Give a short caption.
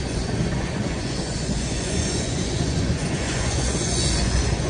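Freight train's tank cars and boxcars rolling past on the rails: a dense wheel-and-rail rumble with a few sharp clanks and a thin high wheel squeal.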